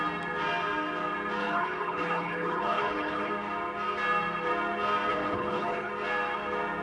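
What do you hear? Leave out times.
Church bells pealing together, their strokes overlapping in a continuous ringing of many tones.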